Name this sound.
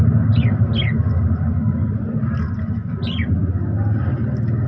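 budgerigar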